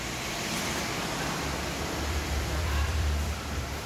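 Mitsubishi Xpander's engine idling: a low steady hum that grows stronger about one and a half seconds in, over a background hiss.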